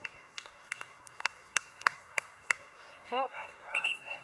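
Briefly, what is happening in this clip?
Hand claps from the sideline: a few scattered claps.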